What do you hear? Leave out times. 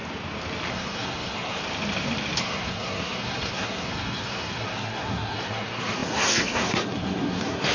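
Steady city street traffic noise.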